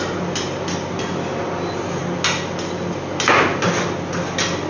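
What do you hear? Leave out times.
Metal ice cream spatulas clinking, scraping and being set down on the steel cold plate of a rolled ice cream machine: a string of sharp metal knocks.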